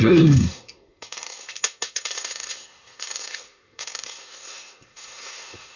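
Loosened M3 machine screws being pulled by hand from a 3D-printed plastic housing and dropped onto a desk: scratchy rubbing with small metallic clicks and ticks. Near the start there is a brief, loud, falling-pitched vocal sound, like a hum.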